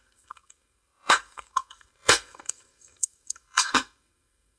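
Plastic DVD cases being handled: four sharp clicks and knocks with a few fainter ticks between, the last two close together.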